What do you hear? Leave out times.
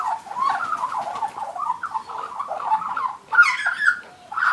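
Juvenile Australian magpies warbling and chattering in long, quick, varied runs.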